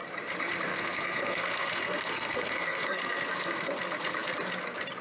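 Pedal-driven domestic straight-stitch sewing machine running, its needle stitching through cotton fabric in a fast, even clatter of ticks over a steady whirr. It is sewing a test seam at stitch length 2, and it stops near the end.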